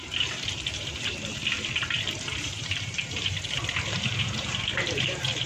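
Food deep-frying in hot oil in a pan: a steady sizzle with many small, scattered crackles, starting after a split second of silence.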